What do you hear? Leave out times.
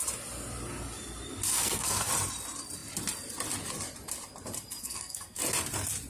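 Handling noise from working on a photocopier fuser unit.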